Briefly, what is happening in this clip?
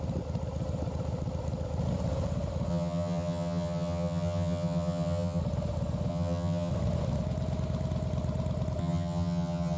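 Harley-Davidson Breakout's V-twin idling through black aftermarket slip-on mufflers: a steady, lumpy low rumble at about 900 rpm.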